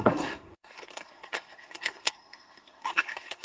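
Light clicks, taps and soft rustling of cardboard and plastic toy packaging being handled, with a short cluster of sharper clicks a little after two and a half seconds in.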